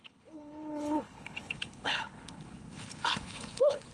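A short held call at an even pitch, then a brief rising-and-falling cry near the end. Between them come light clicks and rustling from leaves and twigs being handled on an orange bush as fruit is picked.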